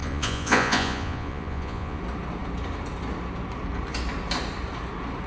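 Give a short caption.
Scattered clicks and knocks from cables being fitted to breaker terminals inside a PV combiner box.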